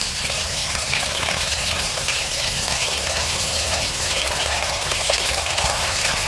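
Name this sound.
bathtub faucet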